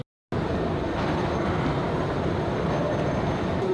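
A steady, even background rush of building ambience, following a brief dropout to silence just after the start.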